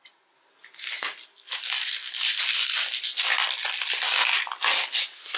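Trading-card pack wrapper being opened and handled, a dense crinkling and crackling that starts about half a second in.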